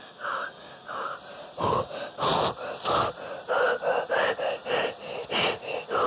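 A person sobbing: a string of short, gasping breaths about two a second, some with a faint catch of voice.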